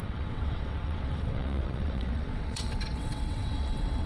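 Motorcycle ignition switched on: a sharp click, a couple of lighter clicks, then a faint steady high-pitched whine as the KTM Duke 390's system powers up, over a low background rumble.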